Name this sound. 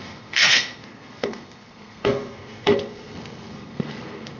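pistol handling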